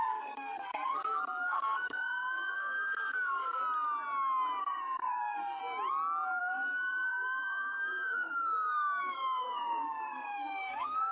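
Several emergency-vehicle sirens wailing together, their pitches sweeping up and down out of step with each other, each sweep taking a few seconds.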